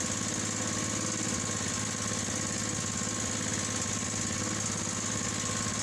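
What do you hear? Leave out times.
Outrigger fishing boat's small engine running steadily at an even pace.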